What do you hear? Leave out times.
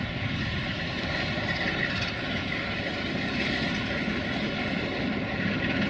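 Sulzer diesel engine of a CFR 060-DA (LDE2100) diesel-electric locomotive running under load as it hauls a freight train slowly forward. Its turbocharger whistles, giving steady high tones over the engine's rumble.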